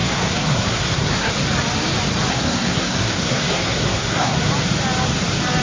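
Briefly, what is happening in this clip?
Steady rushing of water pouring down a wide stepped cascade fountain, an even roar of falling water that never changes.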